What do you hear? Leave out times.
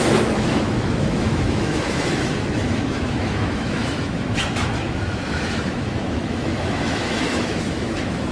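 Double-stack intermodal freight train's well cars rolling past close by: steady wheel-on-rail noise with irregular clicks and clacks from the wheels.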